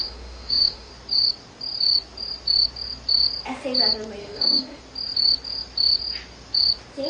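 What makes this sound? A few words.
cricket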